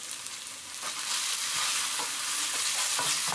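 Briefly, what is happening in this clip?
Green peas, tomato and onion sizzling in oil in a nonstick frying pan while being stirred with a wooden spatula. The sizzle swells and fades in stretches, with light scrapes and taps of the spatula on the pan.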